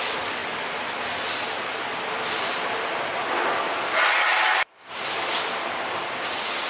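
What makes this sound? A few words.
machinery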